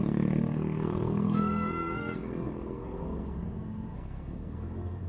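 A motorcycle engine passes close by, loudest at the start and fading away over the next few seconds. A short high tone sounds about one and a half seconds in.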